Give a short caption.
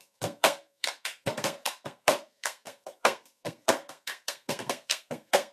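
Cup game.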